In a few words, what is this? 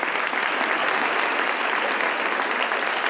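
applause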